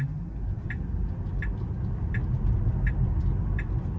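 Tesla Model 3 Performance pulling away from a stop, heard inside the cabin: a low road and tyre rumble that builds as the car gathers speed, with a short rising whine near the start. Over it, an even tick about every three quarters of a second from the turn signal.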